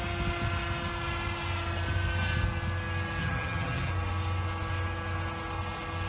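Enya 40 glow engine of a radio-controlled twin-rotor autogyro, turning an 11x5 propeller in flight and holding a steady high whine over a low rumble.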